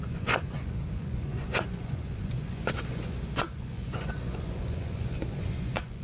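A cleaver chops slices off a red-skinned sweet potato and strikes a wooden chopping board, making five sharp knocks at uneven intervals over a steady low hum.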